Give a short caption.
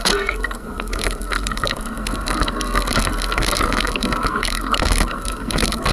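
Mountain bike riding down a rough dirt forest trail, heard through a bike-mounted action camera: a steady rush of tyre and ride noise with constant rattling and sharp knocks as the bike and camera mount jolt over bumps and stones.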